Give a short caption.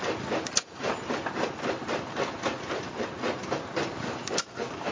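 Old stationary engines running with a fast, even chuffing and mechanical clatter.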